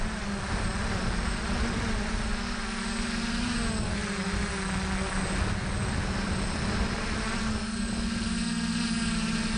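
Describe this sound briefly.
F450 quadcopter's electric motors and propellers buzzing steadily in flight, the pitch drifting a little up and down as the motors speed up and slow.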